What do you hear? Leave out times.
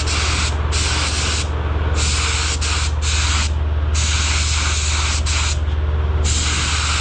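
Air spray gun spraying a coat of sealer.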